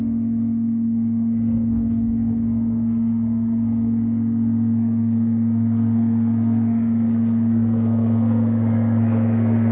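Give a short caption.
Peal of six church bells with a deep steady hum throughout. Ringing swells.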